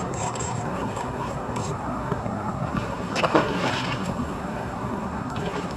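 A hooked trout splashing and thrashing at the lake surface, with a short burst of splashes about three and a half seconds in and more near the end.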